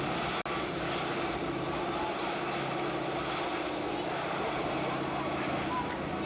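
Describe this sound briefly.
Formation flypast of Gazelle helicopters and piston-engined propeller light aircraft: a steady drone of engines and rotor blades, with a high turbine whine that slowly falls in pitch.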